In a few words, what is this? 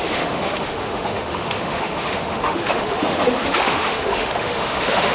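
sea waves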